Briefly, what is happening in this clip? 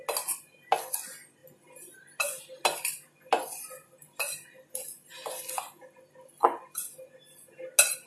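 Steel spoon stirring and scraping in a mixing bowl, tossing corn kernels in cornflour and rice flour.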